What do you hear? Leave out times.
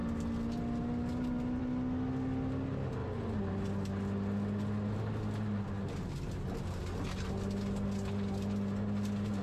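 Rally car engine pulling hard under load, its pitch climbing and dropping in steps as it changes gear and comes on and off the throttle, with frequent sharp rattles and knocks from the car over the road.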